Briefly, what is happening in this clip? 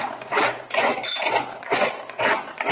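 Pigeon pull-cord hand chopper being pulled over and over, its blades spinning and clattering through pieces of dried coconut in the plastic bowl.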